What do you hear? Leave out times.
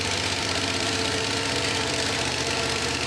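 The small engine of a Dando Terrier crawler-mounted drilling rig running steadily.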